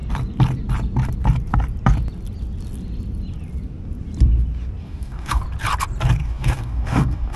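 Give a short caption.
Steelhead trout being cleaned on a wooden cutting board.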